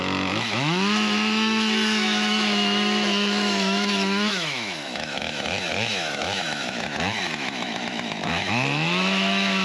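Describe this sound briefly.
Two-stroke chainsaw revving up again and again, holding high and dropping back, as it cuts through plastic car interior trim.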